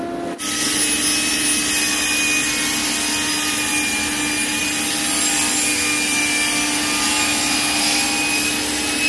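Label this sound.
table saw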